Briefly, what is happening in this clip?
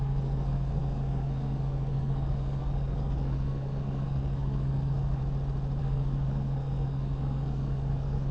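Helicopter in flight, heard from inside the cabin: a steady, unchanging drone with a strong low hum under a rush of noise.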